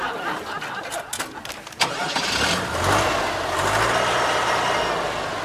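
Rustling and a few clicks, then about two seconds in a heavy machine's engine starts and runs steadily, likely the telehandler used to pull down the goal.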